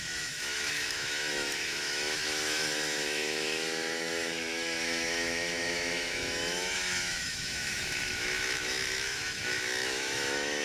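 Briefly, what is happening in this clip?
Speedway bike's 500cc single-cylinder engine heard from a handlebar-mounted camera, revving hard on track, its pitch climbing and dropping back several times as the throttle is worked.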